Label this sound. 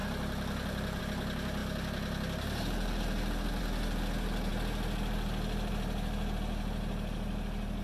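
tractor engine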